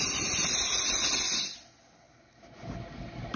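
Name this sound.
spark plug tester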